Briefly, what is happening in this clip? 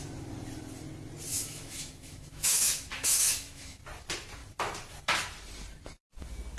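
Aerosol can of silver spray paint spraying onto a metal tray.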